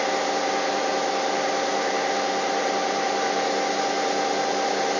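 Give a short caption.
Diesel locomotive engine idling, a steady drone with several constant tones.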